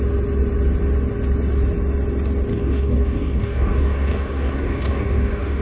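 Steady low rumble inside a car cabin, with a constant faint hum. A few faint clicks come as buttons on the Mercedes-Benz Audio 10 radio are pressed.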